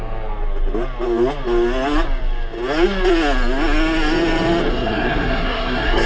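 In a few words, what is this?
dirt bike engine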